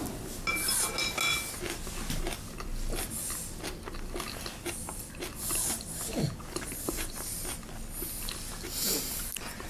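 Close-up eating sounds: chewing and biting sweet potato with kimchi. About a second in, a utensil strikes a dish twice with a short ringing clink.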